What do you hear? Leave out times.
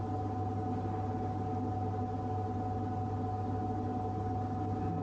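Refrigerated drinks vending machine running with a steady hum: a low drone with a clear higher tone held above it and a few fainter tones, unchanging throughout.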